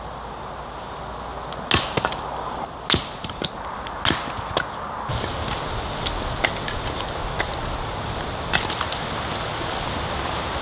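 Hatchet splitting kindling on a wooden chopping block: three sharp chops about a second apart, each followed by a smaller knock, the third the loudest. A few faint knocks of split sticks being handled follow.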